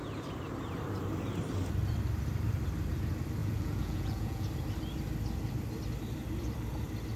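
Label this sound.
vehicle engine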